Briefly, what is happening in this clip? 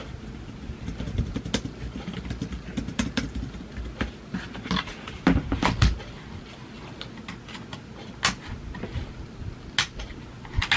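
Keys of a compact keyboard clicking irregularly under fingertips, mixed with knocks and thumps of the keyboard and its parts being handled on a desk.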